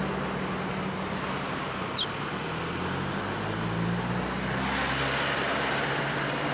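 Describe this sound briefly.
A motor vehicle's engine running nearby, its pitch rising and falling.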